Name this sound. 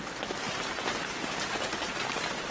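rain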